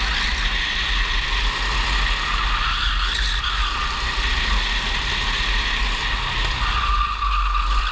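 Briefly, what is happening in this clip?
Racing kart engine running hard, heard from the kart itself. Its pitch dips and climbs back several times as the kart slows into corners and accelerates out, over a heavy low rumble.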